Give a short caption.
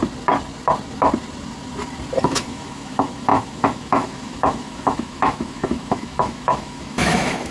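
Knife chopping hard-boiled eggs on a plastic cutting board.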